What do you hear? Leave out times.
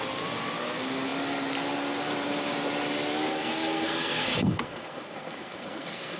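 A car's power window motor whirs as the glass winds up.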